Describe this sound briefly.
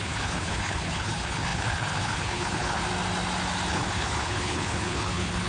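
Old tractor engines running as tractors drive slowly past one after another, a steady low rumble.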